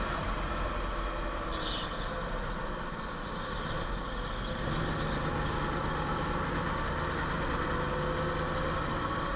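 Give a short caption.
Sodi rental kart's four-stroke engine running under load, heard onboard.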